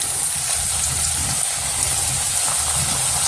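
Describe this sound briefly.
Potato samosas deep-frying in hot oil: a steady sizzle that grows louder as more samosas are lowered into the pan, with a few small pops.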